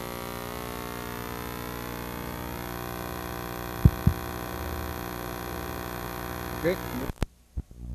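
Steady electrical hum with many overtones on an old video-tape soundtrack, broken by two sharp clicks about four seconds in. Near the end the sound cuts off abruptly with a few clicks at an edit, leaving a lower hum.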